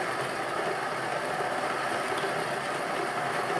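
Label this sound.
coffee grinder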